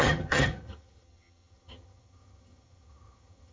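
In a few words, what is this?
hammer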